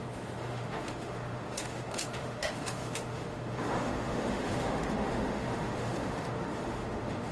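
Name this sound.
tongs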